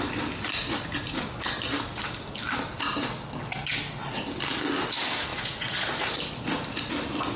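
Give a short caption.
Close-miked eating of a sauce-coated piece of corn on the cob: biting and chewing, with a string of short wet smacks and crunches at irregular intervals.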